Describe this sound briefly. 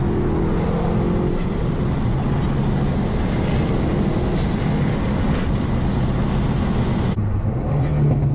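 Hyundai Veloster N's turbocharged 2.0-litre four-cylinder accelerating through the gears, heard from inside the cabin: the engine note climbs and drops several times with the shifts. An HKS SSQV4 pull-type blow-off valve vents in short bursts each time the throttle lifts.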